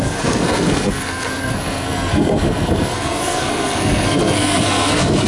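Cat 330D hydraulic excavator's diesel engine running steadily under load as the machine swings and raises its boom.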